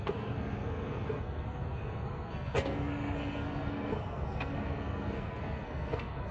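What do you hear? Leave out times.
Scale RC hydraulic excavator working its boom.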